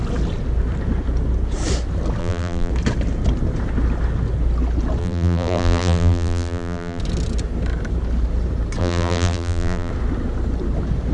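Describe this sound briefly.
Steady low drone of a sport-fishing boat at sea, with wind on the microphone and water washing along the hull. A few short louder knocks or splashes come through.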